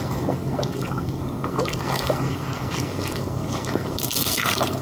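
Small waves lapping and trickling against a rocky lakeshore. About four seconds in, water poured from a camp pot splashes into the lake for about a second.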